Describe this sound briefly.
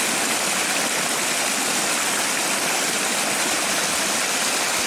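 Small forest brook rushing and splashing down a series of little rocky steps.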